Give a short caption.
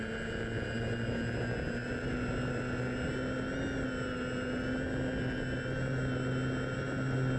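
DJI F550 Flamewheel hexacopter's motors and propellers running steadily, a buzzing whine whose pitch wavers slightly up and down, heard from the GoPro mounted on the craft.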